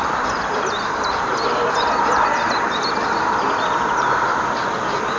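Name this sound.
ambience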